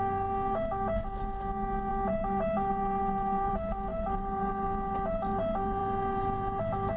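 Fire engine's two-tone siren heard from inside the cab, switching back and forth between a low and a higher note, with the truck's engine rumbling underneath.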